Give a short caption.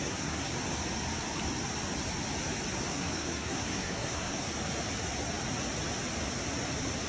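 Fast-flowing mountain river rushing steadily over its bed, a constant even roar of water with no breaks.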